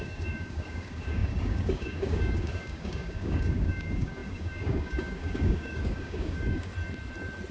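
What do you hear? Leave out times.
Freight train rolling through a grade crossing.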